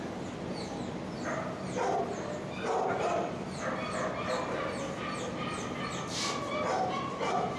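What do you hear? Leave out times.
Dogs barking and yipping on and off in a shelter kennel block.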